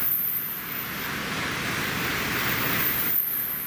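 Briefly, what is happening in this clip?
N700-series Shinkansen trains passing through the station at high speed: a loud, steady rush of wheel and air noise.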